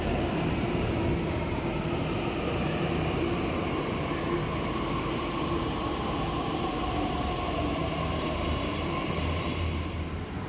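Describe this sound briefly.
A Delhi Metro electric train pulling into the station.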